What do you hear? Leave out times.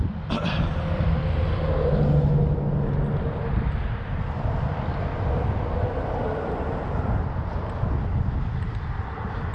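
Steady drone of road traffic on the neighbouring highway bridge.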